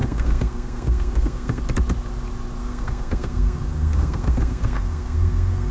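Typing on a computer keyboard: an irregular run of keystroke clicks as a short phrase is typed out, over a faint steady hum.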